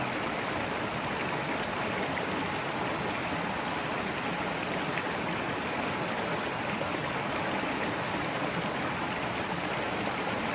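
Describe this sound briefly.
Small woodland brook running over stones in a little cascade: a steady, even rush and burble of water.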